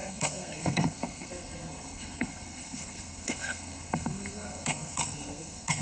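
A stone used as a hammer knocking on a metal motorcycle fitting: about nine sharp, irregularly spaced knocks.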